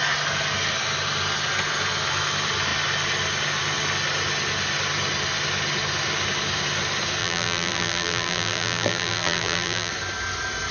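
KitchenAid Artisan tilt-head stand mixer running with its dough hook, mixing flour while wet ingredients are poured in: a steady motor hum that starts suddenly and dies away near the end.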